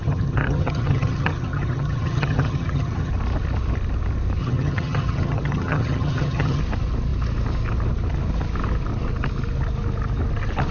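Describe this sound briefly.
Strong wind buffeting the microphone of a small inflatable boat in rough sea, with waves slapping and splashing against the hull again and again.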